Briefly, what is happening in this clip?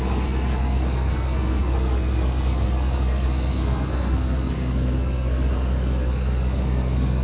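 Cessna 152's four-cylinder Lycoming engine and propeller heard from inside the cabin in flight: a loud, steady drone with constant airflow noise.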